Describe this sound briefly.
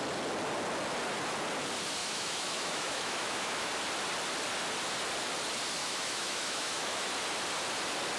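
Loud, steady rush of freefall wind blasting across the camera microphone during a tandem skydive.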